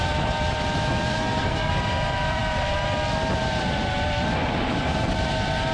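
The DarwinFPV CineApe35 cinewhoop in flight: its motors and ducted propellers give a steady multi-tone whine that dips and shifts in pitch about four seconds in as the throttle changes.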